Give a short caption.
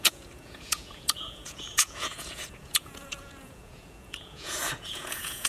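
Someone eating cooked king crab legs: scattered sharp cracks and crunches of shell, with wet biting and sucking of the meat.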